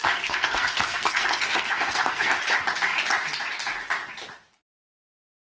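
Audience applauding with many hands clapping; the applause cuts off suddenly near the end.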